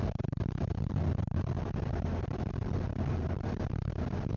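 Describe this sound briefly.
Singapore city bus under way, heard from on board: a steady low drone of engine and road noise.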